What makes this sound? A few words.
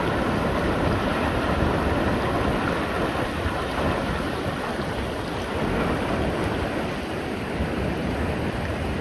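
dog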